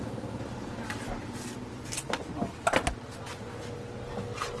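Scattered clicks and knocks from handling, the loudest pair about three seconds in, over a faint steady hum.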